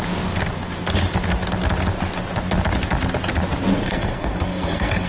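Computer keyboard being typed on: irregular, quick key clicks, over a faint steady hum.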